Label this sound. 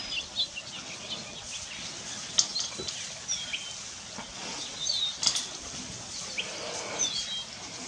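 wild turkey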